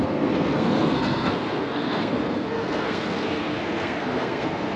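Steady rush of traffic crossing the highway bridge alongside, mostly tyre and engine noise, swelling slightly about a second in.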